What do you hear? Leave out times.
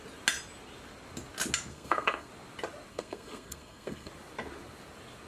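Metal tools and loose engine parts clinking and clattering on a workbench as a small gasoline generator engine is taken apart.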